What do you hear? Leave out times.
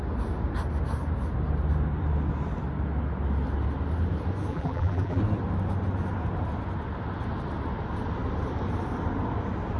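Steady low outdoor rumble, with faint short scratches of an ink pen drawing on sketchbook paper.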